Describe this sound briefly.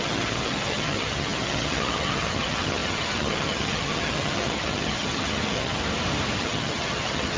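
A tall waterfall falling into its plunge pool: a steady, unbroken rush of falling water.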